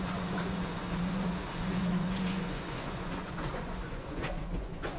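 A steady low mechanical hum over a rumble. The hum is strong for the first half and then fades, and there are a few soft footsteps and light knocks.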